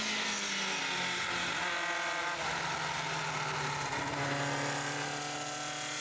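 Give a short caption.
Formula 5000 single-seater race cars' V8 engines at racing speed, one car after another, the pitch climbing through the gears and falling away as each car passes.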